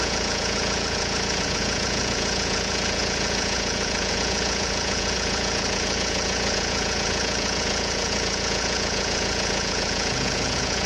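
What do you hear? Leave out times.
Car's diesel engine idling steadily with the bonnet open.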